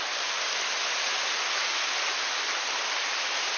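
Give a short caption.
Creek running between snowbanks.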